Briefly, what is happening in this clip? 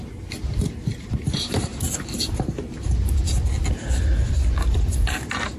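Handling noise of a USB cable and its plug being brought to a laptop's USB port: scattered light clicks, taps and scrapes over a low rumble.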